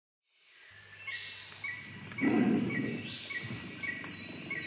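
Jungle ambience fading in from silence: high insect buzzing, a bird chirping in a regular rhythm about every half second or so, and a few falling whistled calls. A low rumble swells about two and a half seconds in.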